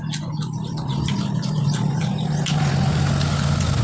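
A motor vehicle's engine running steadily with a low hum that grows gradually louder, as if approaching, with a few sharp clicks over it.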